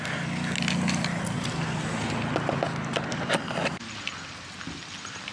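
Phone handling noise while walking: a handful of sharp clicks and taps near the middle over a low steady hum, which drops away about four seconds in.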